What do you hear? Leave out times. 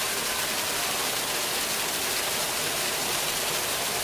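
A thin waterfall pouring into a pool, splashing steadily.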